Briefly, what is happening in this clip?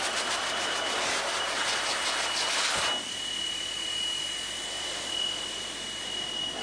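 High-velocity pet force dryer blowing a steady rush of air.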